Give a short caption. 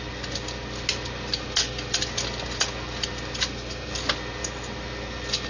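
Scattered sharp clicks and taps from handling a Siemens 3TB41 relay: multimeter probe tips and a screwdriver knocking against its terminals and plastic case as the plunger is pushed in by hand. A faint steady hum lies underneath.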